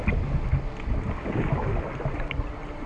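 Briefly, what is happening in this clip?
Muffled underwater rumble of moving water and bubbles around a swimmer diving in the sea, heard through an underwater camera.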